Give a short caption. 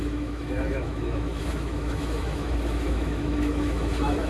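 Motorboat engine running steadily under way.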